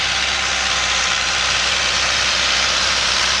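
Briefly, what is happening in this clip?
Fiat 640 tractor's diesel engine running steadily as it pulls a cultivator through the soil.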